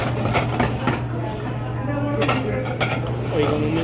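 Tableware clinking: several short, sharp clinks and knocks over a steady low hum, with a voice briefly near the end.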